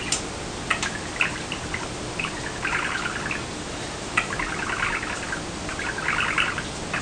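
Budgerigar chattering and warbling with its head inside a small hanging bell, in scratchy bursts of about a second each, with a few sharp clicks between them.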